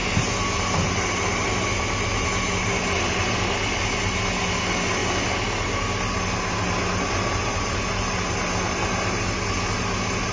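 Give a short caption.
A 350 small block Chevy V8 in a bus, running steadily at idle, heard from inside the bus.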